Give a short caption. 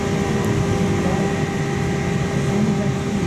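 Inside a Trolza-5265.00 Megapolis trolleybus under way: steady running rumble with a constant hum.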